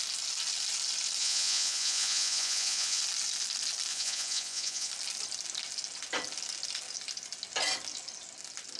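A tortilla soaked in red chile sauce sizzling in hot oil in a skillet, a dense hiss from the wet sauce hitting the oil that is strongest at first and slowly eases off. Two sharp louder crackles stand out, about six seconds in and again about a second and a half later.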